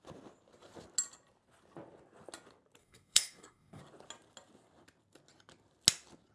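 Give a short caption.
Metal tree-climbing sticks (Tethrd Skeletor sticks) being handled and stacked onto a hunting backpack: scattered light metallic clinks and knocks.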